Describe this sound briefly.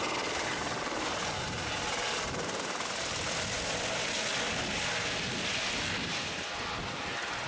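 Helicopters running at close range on a heliport.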